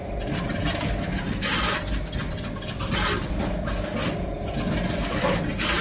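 Juki pick-and-place machine running at speed: a steady whine over a low rumble from its moving placement head, broken at irregular intervals by short hissing bursts.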